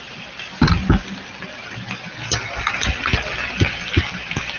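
Silicone spatula stirring chayote and egg in a pan, knocking and clicking against the pan at an uneven pace, with the two loudest knocks about a second in.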